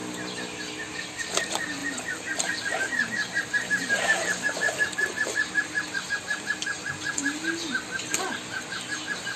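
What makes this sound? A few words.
animal call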